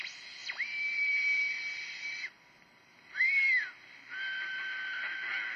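TenTec Model 1054 regenerative shortwave receiver whistling through its speaker over band hiss as the tuning and regeneration knobs are turned: a tone swoops down into a steady high whistle, drops out briefly, chirps once, then settles into a lower steady whistle about four seconds in. The squeal is the regenerative detector with too much feedback, oscillating against a station's carrier.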